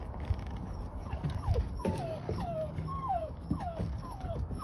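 Puppy whimpering: a run of short, high whines, each falling in pitch, about two or three a second, starting about a second in, with a single soft thump among them.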